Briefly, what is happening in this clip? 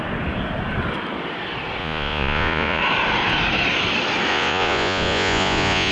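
Twin F404 turbofans of a USMC legacy F/A-18 Hornet on landing approach.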